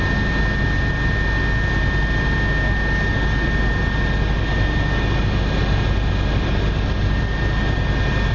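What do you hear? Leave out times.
Cabin noise of an Agusta A109S Grand twin-turbine helicopter in cruise flight, heard inside the cockpit: a steady, even drone of engines and rotor with a high, steady whine over it.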